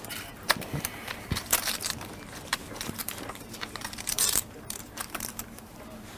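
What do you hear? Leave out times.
Poker chips clicking as a stack is handled and shuffled at the table: many small, sharp clicks scattered throughout, with faint murmured voices now and then.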